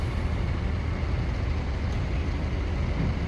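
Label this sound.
excavator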